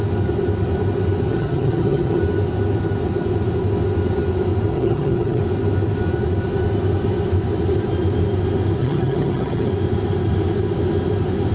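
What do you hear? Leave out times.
Airbus A320 full flight simulator's cockpit sound: steady simulated jet engine and airflow noise in flight, with a faint high whine over it.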